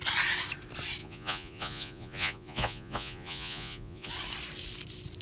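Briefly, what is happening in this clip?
A hand rubbing and smoothing a sheet of paint-covered paper on a desk, a quick run of short scratchy strokes with brief pauses between them. A faint steady hum runs underneath.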